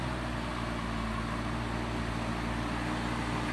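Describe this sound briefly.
JCB 3DX Super backhoe loader's diesel engine running steadily as the front loader bucket pushes soil, broken by three brief dips in level.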